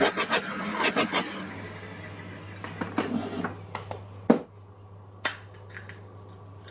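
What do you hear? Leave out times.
Drill press boring into a solid walnut block with a Forstner bit: repeated plunges of the bit cutting, over a steady hum from a dust collector.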